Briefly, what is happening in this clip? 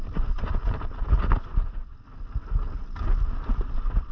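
A mountain bike riding down a dirt trail, heard from a camera on the bike or rider. Wind buffets the microphone and the tyres roll over packed dirt, with frequent knocks and rattles from the bike as it hits roots and bumps.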